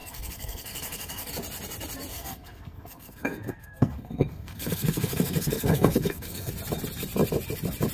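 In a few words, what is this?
scraper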